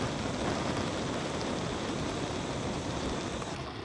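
Handheld gas blowtorch flame burning with a steady rushing hiss while it heats the end of a steel lead screw; the sound eases a little near the end.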